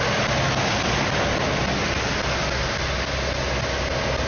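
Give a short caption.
A line of semi-trucks passing one after another on a wet road: diesel engines running over a steady hiss of tyres through water.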